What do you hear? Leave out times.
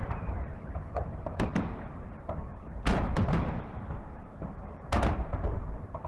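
Fireworks display.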